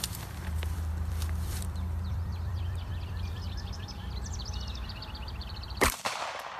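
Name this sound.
pistol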